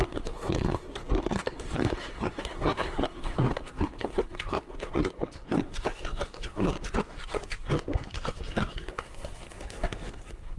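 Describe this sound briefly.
Close-miked crunching and crackling of crushed frozen ice being bitten and chewed: a dense, rapid run of brittle crunches.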